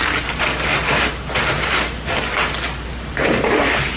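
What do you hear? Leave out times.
Plastic wrapping and a paper sleeve around a rolled diamond-painting canvas crinkling and rustling as they are handled and opened, in irregular bursts.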